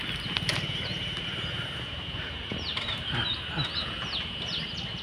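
Small birds calling in repeated short, falling chirps over a steady, high-pitched insect drone.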